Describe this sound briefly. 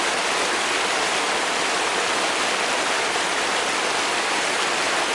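Rain-swollen, muddy stream rushing down a rocky cascade: a steady, loud rush of water.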